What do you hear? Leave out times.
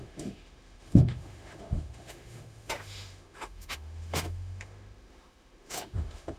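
A heavy woven carpet being handled and rolled on the floor: irregular soft thumps and scuffs with scattered sharp clicks.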